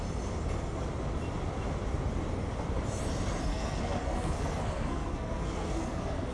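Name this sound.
freight train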